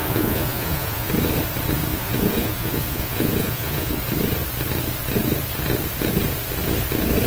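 Domestic cat purring close to the microphone: a faint, low rumble that pulses about twice a second.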